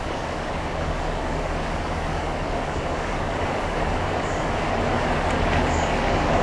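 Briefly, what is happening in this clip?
Gondola cabin running along its haul cable, a steady hum and rumble heard from inside the cabin.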